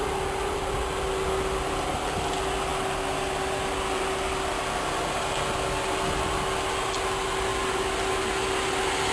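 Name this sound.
car engine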